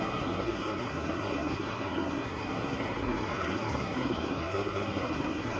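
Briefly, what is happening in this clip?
Steady rushing hiss and roar of MAG welding along a seam in a steel tank wall.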